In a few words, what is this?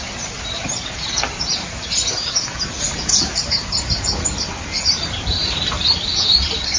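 finch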